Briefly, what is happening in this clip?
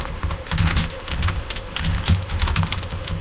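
Typing on a computer keyboard.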